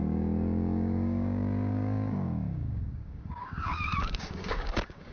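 Motorcycle engine accelerating, its pitch climbing steadily, then falling sharply about two seconds in as the throttle is closed. About a second later a tyre squeal skids for around two seconds, with a few sharp clicks, and cuts off near the end.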